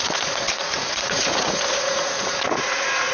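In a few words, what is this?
footsteps in snow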